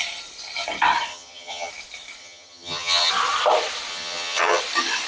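Potato cubes sizzling in hot oil in a kadai while a slotted metal spatula stirs them, scraping and knocking against the pan; the sharpest knock comes about four and a half seconds in.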